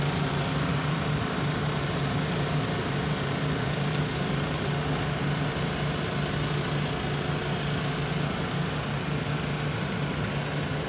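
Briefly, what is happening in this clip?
Grape destemmer running, its roller table and stem waste auger turning. It makes a steady mechanical drone with a low hum.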